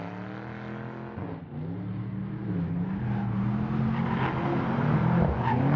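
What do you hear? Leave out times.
Cars drifting: engines revving up and down hard and over and over under throttle while the rear tyres squeal and skid across the tarmac.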